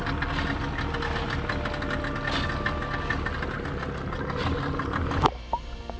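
Small boat's Yamaha outboard motor idling steadily. Near the end the sound turns suddenly muffled and dull as the microphone goes under the water.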